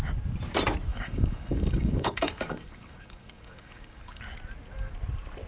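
Wind buffeting the microphone and water lapping around a small boat on choppy water. There are several sharp knocks and clatters in the first three seconds, and it quietens after that.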